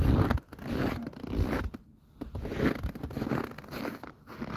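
Footsteps crunching through snow, one crunchy step roughly every half second to second, with a brief pause about two seconds in.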